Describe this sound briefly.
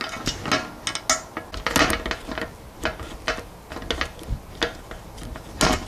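Metal parts of a stepper-motor carriage clinking and knocking against an aluminium V-slot extrusion frame as the assembly is fitted and screwed on with a screwdriver. The clicks and taps are irregular, with two heavier knocks.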